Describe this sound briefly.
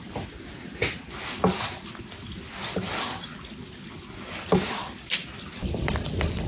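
Large cleaver-style knife slicing through ripe tomatoes, with a few sharp knocks of the blade on a wooden cutting board and wet, juicy cutting sounds.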